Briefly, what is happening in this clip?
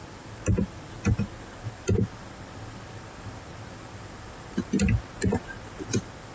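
Computer keyboard keys clicking faintly as a word is typed: about a dozen keystrokes in small clusters.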